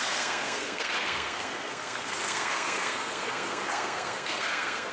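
Ice hockey being played in an indoor rink: skate blades scraping and carving the ice in a steady hiss, with a few sharp knocks of sticks and puck.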